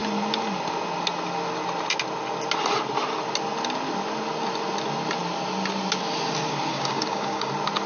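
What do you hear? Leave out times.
A small screwdriver undoing the case screws of a transceiver's metal case, giving scattered light clicks and taps of metal as the screws turn and the case is handled on the desk. A faint steady hum runs underneath.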